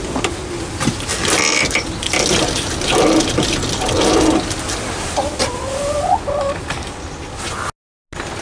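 Metal clicks, knocks and a short rattle of a stopped mini lathe being handled while a drill is set up to bore a brass handle, the chuck turned round by hand. Short squeaks near the end.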